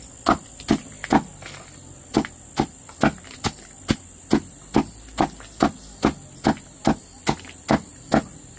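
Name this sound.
chopping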